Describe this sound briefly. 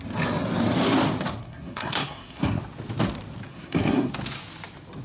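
Clear plastic ballot box being opened and lifted off its base and set down: a series of sharp clacks and knocks of its lid and frame against the table, with rustling and sliding of envelopes spread out for the count.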